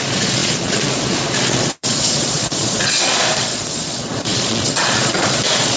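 Kitchen work at a stainless-steel counter: dishes and utensils clattering and being stirred over a steady noisy background, with a short loud hiss about two and a half seconds in. Near the end a chanted tune comes in.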